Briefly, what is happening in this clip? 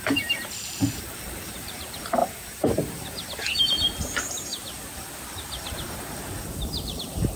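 Birds chirping with short rising calls and rapid high trills, over a steady outdoor background with insects. Scattered clicks and knocks of handling things break in.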